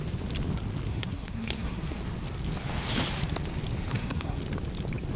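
Open wood campfire of burning logs crackling, with many sharp irregular pops and a brief hiss about three seconds in, over a steady low rumble.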